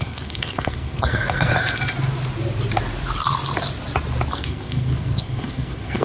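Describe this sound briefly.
A person biting and chewing imarti, a fried syrup-soaked sweet, close to the microphone. Many small, irregular clicks of mouth sounds.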